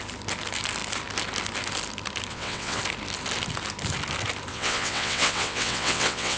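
Thin plastic courier mailer bag being torn and pulled open by hand, with continuous crinkling and rustling of the plastic.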